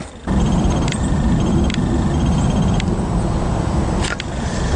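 Steady low rumbling noise on a handheld camera's microphone outdoors, with a few sharp clicks and faint high chirping trills.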